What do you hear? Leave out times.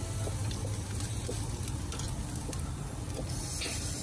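Raw meat sizzling on hot barbecue grill grates as pork pieces are laid down, over a steady low rumble, with a few light clicks.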